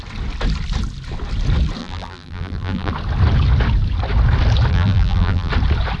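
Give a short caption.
Water splashing and rushing along a moving stand-up paddleboard.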